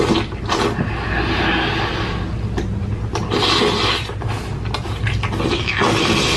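Close-up mouth sounds from a man with a mouthful of food: wet chewing clicks and smacks, with several heavy, noisy breaths each lasting about a second.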